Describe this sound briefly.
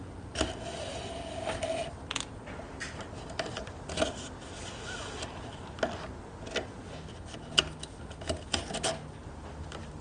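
Hand-stitching leather: a needle and thread drawn through the stitching holes, heard as irregular small clicks and short scratchy rasps.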